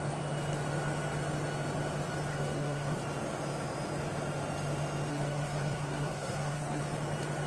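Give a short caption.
Inside the cabin of a Boeing 747-400 descending on approach: the steady rush of airflow and the GE CF6-80C2 turbofans.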